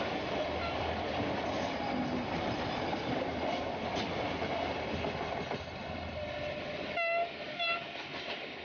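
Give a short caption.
Air horn of CFR diesel locomotive 64-0989-5 sounding a long run of short toots in quick rhythmic patterns, a horn show by the driver.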